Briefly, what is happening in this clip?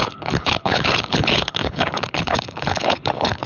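Busy scraping and crackling handling noise: many small clicks and rubs close to the microphone.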